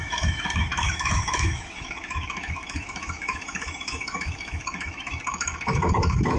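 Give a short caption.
Massey Ferguson 7250 DI tractor's three-cylinder diesel engine running while its hydraulics tip a loaded sand trailer.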